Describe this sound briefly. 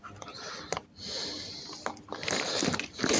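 A hiker's footsteps on a gravelly mountain trail, with heavy breathing from the climb.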